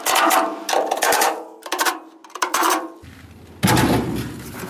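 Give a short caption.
Cordless DeWalt 20V MAX impact driver hammering in short bursts as it backs out a large Phillips-head screw from rusty truck-cab sheet metal. Scattered clicks follow.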